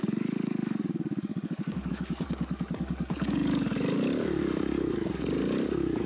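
Small single-cylinder Honda Grom motorcycle engine running under the rider, pulsing steadily at first. About halfway through it is revved up and down several times, its pitch rising and falling.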